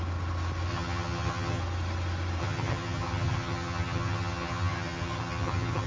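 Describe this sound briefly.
Boat engine running steadily at cruising speed, a loud low drone that holds the same pitch throughout, with water rushing and spraying along the hull.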